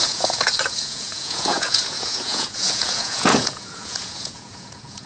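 Hands working the pan head of tripod-mounted binoculars: light handling rustle and a few soft clicks, with a sharper knock about three seconds in, over a faint steady hiss.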